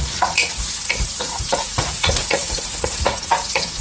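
Sliced ginger frying in hot oil and butter in a pot, sizzling with many short sharp clicks and pops while a wooden spoon stirs it around the pan.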